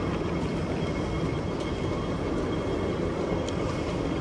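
Steady mechanical rumble of a moving walkway running underfoot, with a faint steady high whine above it.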